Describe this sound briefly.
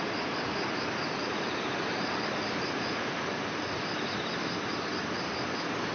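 Steady outdoor background noise with evenly repeating high chirps.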